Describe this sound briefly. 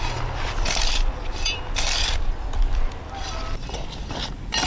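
Irregular series of sharp clinks and knocks, like hard objects or metal tools striking one another, over a low steady hum.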